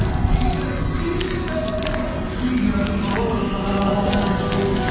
jefferson square, then soundgarden record shop
street sounds, soundgarden
Syracuse, NY, USA, 30 January, 02:08